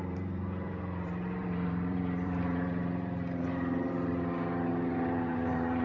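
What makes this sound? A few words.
vehicle engine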